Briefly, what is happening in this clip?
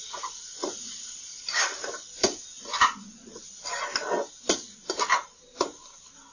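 Onion-tomato masala with ground spices sizzling in oil in a kadhai while a spatula stirs it, scraping and tapping irregularly against the pan. The sizzle slowly dies down.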